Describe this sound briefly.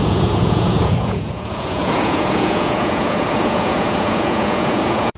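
1997 GMC Safari's 4.3-litre V6 running at idle with the air conditioning on max and the blower on high.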